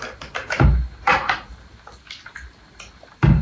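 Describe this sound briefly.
A plastic toner bottle being handled on a tabletop: small rustles and clicks as the cap comes off.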